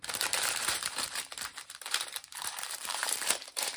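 Small plastic bags of diamond-painting drills crinkling in the hands as they are pushed back into their packet, a run of rustles with a few short pauses.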